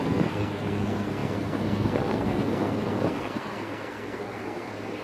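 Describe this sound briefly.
Climate Keeper metal-grille fan running on high: a steady rush of air over a low, even motor hum.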